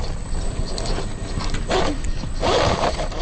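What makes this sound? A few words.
RC car motor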